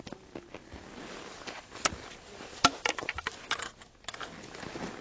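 Irregular crunches and sharp clicks of a climber's gear and boots moving on snow and ice. The clicks cluster between about two and four and a half seconds in.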